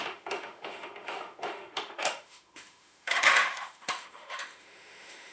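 Steel decapping and resizing die being unscrewed by hand from a reloading press, a run of small metallic clicks and rattles. About three seconds in comes a louder clatter of metal dies being handled in a plastic tray.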